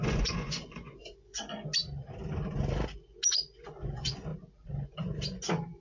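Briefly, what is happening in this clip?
Double pastel red siskin calling in breeding condition: many short, high chirps and twitters in irregular runs. Knocks and rustles of the bird hopping and fluttering in its breeding box come in between.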